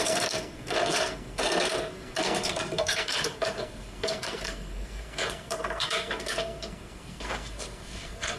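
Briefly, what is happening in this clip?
Metal assembly key turning a nut and washer down onto a bolt by hand: a run of irregular metallic clicks and scrapes.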